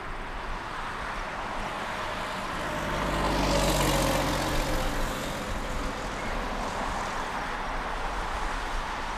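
Steady low rumble of highway traffic, swelling as a vehicle passes about four seconds in and then settling back.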